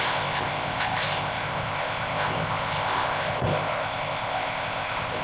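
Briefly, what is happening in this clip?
A steady low hum fills the room throughout.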